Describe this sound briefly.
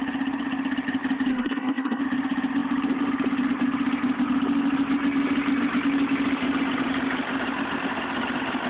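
2002 Polaris XC SP 600 snowmobile's twin-cylinder two-stroke engine idling steadily.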